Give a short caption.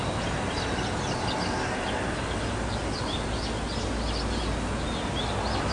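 Birds chirping and calling outdoors, many short calls throughout.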